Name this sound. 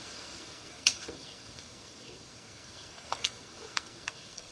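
hammer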